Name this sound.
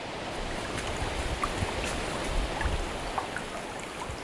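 river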